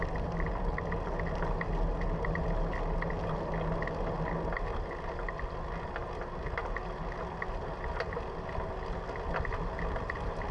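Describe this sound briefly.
Bicycle riding as heard from a handlebar-mounted action camera: tyres rolling over a gravel path, with a steady rumble, wind on the camera and a fast, continuous rattling of the bike and mount.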